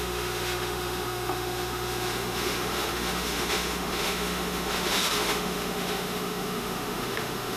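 A paper towel wiping the rims of glass canning jars: a few faint, soft rubbing sounds about three and a half and five seconds in, and a small click near the end, over a steady low hum.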